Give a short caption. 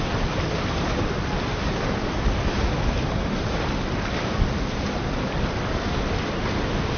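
Wind buffeting the microphone over the steady rush of water from a passing Riva 76 Perseo motor yacht's bow wave and wake.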